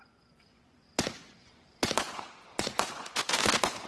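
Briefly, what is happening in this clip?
A fused chain of consumer firework cakes going off.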